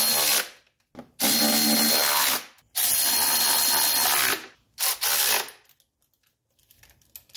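Cordless electric ratchet spinning the 13 mm valve cover nuts down onto their studs. It makes three runs of about a second and a half each with a steady motor whine, then two short blips, then a few faint clicks.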